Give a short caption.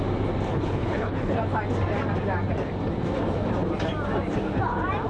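A crowd of passengers walking and chatting as they board a ferry, with many footfalls on the deck and stairs. Underneath is the steady low hum of the moored ferry's engines.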